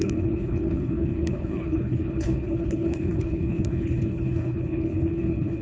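Passenger train running along the track, heard from inside the carriage: a steady low rumble with a constant hum and a few scattered light clicks.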